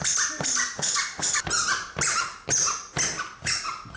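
Indoor foam pogo jumper bouncing on a hardwood floor, about two bounces a second, each bounce giving a short, sharp high squeak.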